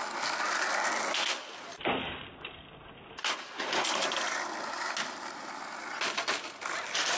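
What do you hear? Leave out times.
Skateboard wheels rolling on asphalt, broken by several sharp clacks of the board's tail popping and the deck landing during ollie and shove-it style tricks.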